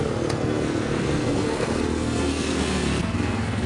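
A motor vehicle engine running close by, a steady pitched drone that thins out about three seconds in.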